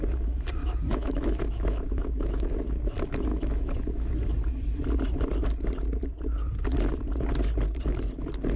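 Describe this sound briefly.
Downhill mountain bike descending a dirt forest trail, heard from an on-board action camera: steady wind rumble on the microphone, tyres scraping over dirt and roots, and frequent short rattles and knocks of the bike over bumps.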